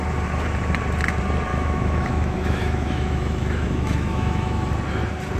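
Forklift engine idling with a steady low hum, with a few faint clicks over it.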